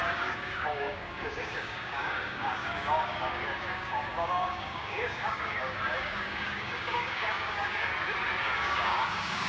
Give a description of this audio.
British Motorcycle Grand Prix 2004 ... 250 warm up ... one point stereo mic to minidisk ...